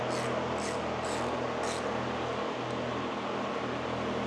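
Steady background hum with about four faint, light clicks in the first two seconds, from a hand ratchet and socket being worked on an engine's timing-chain parts.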